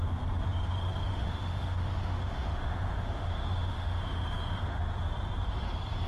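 Steady background sound: a continuous high-pitched trill that shifts slightly in pitch now and then, over a low steady hum.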